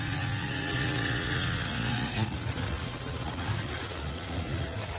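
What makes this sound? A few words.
brush cutter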